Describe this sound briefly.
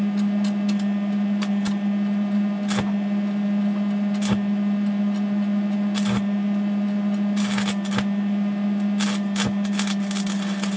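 A steady hum runs throughout, with scattered clicks.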